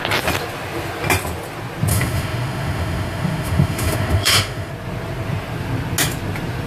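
A metal spoon and enamel bowl clinking as chocolate pieces are stirred in a double boiler: three sharp clinks, the loudest about halfway through, over a low steady rumble.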